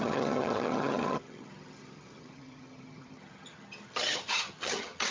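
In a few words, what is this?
power tools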